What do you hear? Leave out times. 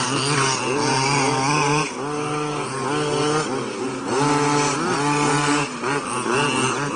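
Small two-stroke engines of several 1/5-scale gas-powered RC trucks (HPI Baja 5SC, MCD) revving up and down as they race and jump, with a steadier lower engine drone underneath.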